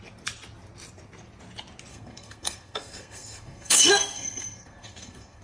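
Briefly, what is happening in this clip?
Eating at the table: scattered clicks of chopsticks against porcelain bowls.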